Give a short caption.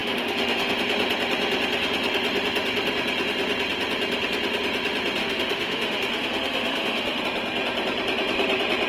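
Usha Janome Allure DLX electric sewing machine stitching a close zigzag on cloth, with the needle going up and down in a rapid, steady rhythm.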